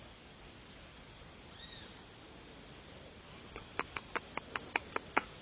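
Steady high-pitched drone of insects, with a quick run of about eight sharp clicks lasting about a second and a half, starting near the middle.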